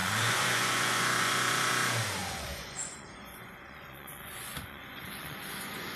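Mercedes W168 A-Class 1.7 CDI (OM668) four-cylinder turbodiesel being revved: a quick blip, then held at raised revs for about two seconds before dropping back to idle about two and a half seconds in. It then idles steadily and more quietly, with a single click about four and a half seconds in.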